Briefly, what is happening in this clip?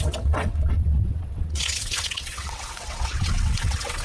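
Water running from a hose and splashing into an enamel bowl and onto a stone trough as the bowl is rinsed.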